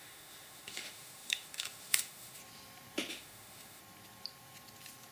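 A few light clicks and taps from copper wire and small hand tools handled on a workbench, with one sharper click about two seconds in.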